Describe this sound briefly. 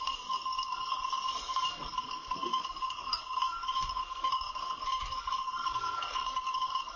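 Bells on a grazing sheep flock clinking and ringing without a break, the many bells blending into a steady jangling chime.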